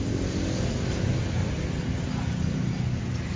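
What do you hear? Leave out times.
A motor vehicle engine running steadily nearby, a continuous low rumble.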